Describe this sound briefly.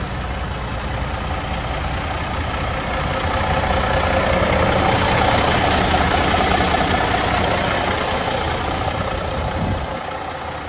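Cummins X15 inline-six diesel in a Kenworth W900 idling steadily, with a low, even hum.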